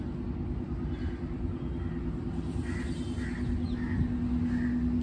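A steady low mechanical hum over a low rumble, with a few faint short bird calls about halfway through.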